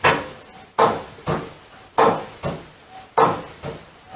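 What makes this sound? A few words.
metal clicking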